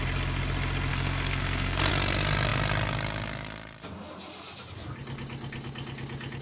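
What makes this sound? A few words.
vehicle engine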